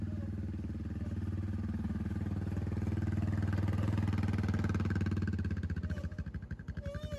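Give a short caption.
ATV (four-wheeler) engine running.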